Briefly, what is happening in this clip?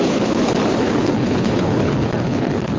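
F-16 fighter jet engine running at full power with the afterburner lit on the takeoff roll.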